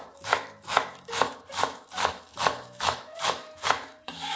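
Chef's knife chopping green onions on a wooden cutting board: about ten even knocks of the blade against the board, roughly two and a half a second. Near the end, a short rasping scrape.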